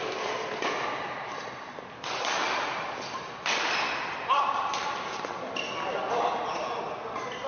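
Badminton rackets striking a shuttlecock in a fast doubles rally: sharp hits about once a second, with brief squeaks of shoes on the court mat between them.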